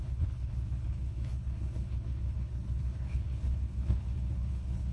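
Passenger train in motion, heard from inside the carriage: a steady low rumbling drone of running gear and motor, with no break or change.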